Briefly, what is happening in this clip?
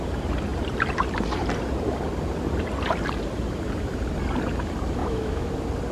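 Shallow lake water sloshing and splashing.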